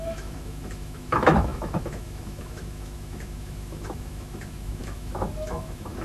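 Irregular mechanical ticking and clicking from the funicular's brake and cable machinery over a low steady hum, with one sharp knock about a second in and a brief squeak near the start and again near the end.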